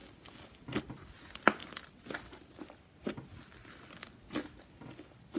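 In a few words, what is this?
slime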